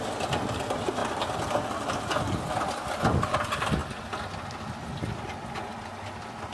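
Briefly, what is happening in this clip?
Gold shaker table running.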